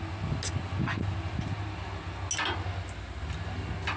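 An engine idling with a steady low hum, with a few brief knocks and clinks over it.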